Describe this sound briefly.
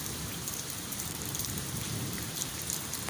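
Heavy rain falling steadily on paving and leaves.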